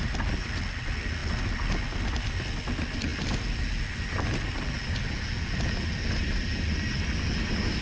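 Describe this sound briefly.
Mountain bike ridden over a dirt trail strewn with dry leaves: tyres rolling and crunching, with many small knocks and rattles from the bike over bumps and wind rumbling on the microphone.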